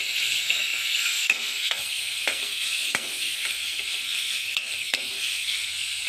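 Chopped onions, tomatoes and spices sizzling steadily in oil in a kadhai over a low flame, while a spatula stirs and scrapes the pan in repeated strokes about once or twice a second: the masala being roasted (bhuna).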